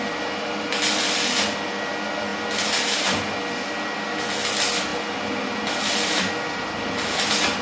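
Stick (electrode) arc welding on steel: the arc sizzles and crackles steadily, throwing spatter, with louder hissing surges about every second or so.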